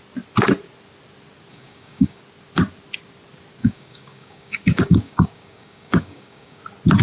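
Irregular clicks of a computer keyboard and mouse, some single and some in short clusters, as commands are selected, copied and pasted into a terminal.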